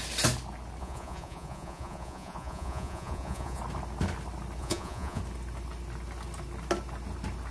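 Pot of Korean-style chicken stew in red sauce bubbling at a steady boil in a stainless steel pot. A ladle clicks against the pot a few times as it is stirred, loudest just after the start.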